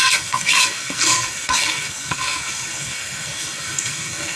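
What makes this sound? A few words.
spoon on wok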